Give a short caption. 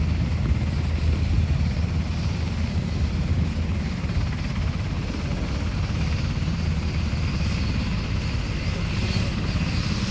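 UH-60 Black Hawk helicopters running close by: a steady, loud, low rotor beat over a constant rushing rotor and engine noise.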